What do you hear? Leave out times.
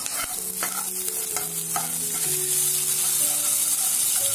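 Hot oil tempering of mustard seeds, dried red chillies and curry leaves sizzling as it is poured into a clay pot of yogurt-and-buttermilk curry.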